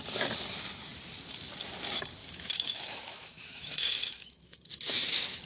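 Loose small gravel scraped and scooped by hand, the stones clinking and rattling against each other in several bursts.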